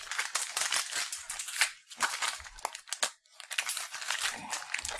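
Snack pouch crinkling and rustling as it is handled and pulled at, a dense run of sharp crackles with a brief pause past the middle.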